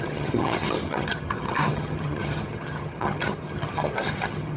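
Cardboard packing insert rubbing and scraping as it is pulled out of a cardboard box, with a few sharp taps and knocks, the sharpest about two seconds in.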